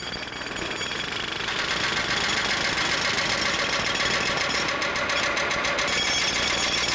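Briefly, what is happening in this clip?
Pneumatic jackhammers hammering rapidly, breaking up an old road surface.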